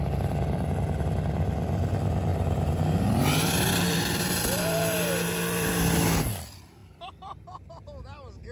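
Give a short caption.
Cars doing street burnouts one after another: engines revved hard, pitch climbing and falling, over the noise of spinning tyres squealing on the pavement, with the sound breaking off abruptly between clips.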